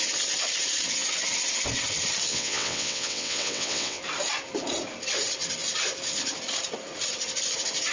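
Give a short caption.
Metal being worked by hand.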